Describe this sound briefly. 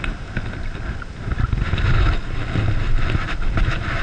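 Water splashing and sloshing as a hooked smallmouth bass is landed by hand in shallow water. There are louder splashes several times.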